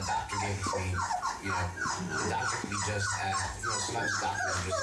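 Small dogs whining in a rapid string of short high-pitched cries, about three a second.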